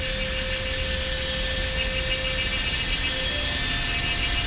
Cicadas cry, Traffic Sound, Very hot weather, A small village in the evening